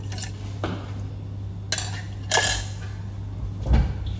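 Kitchenware being handled: about five scattered clinks and knocks of dishes and utensils, the loudest a little past halfway and a duller thump near the end, under a steady low hum.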